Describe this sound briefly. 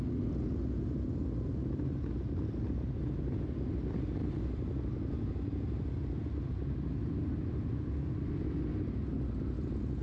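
Ducati Monster 821 Stealth motorcycle's L-twin engine running at a steady speed: a dense, even low rumble with no revving or gear changes.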